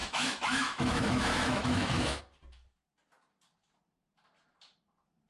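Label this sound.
cordless driver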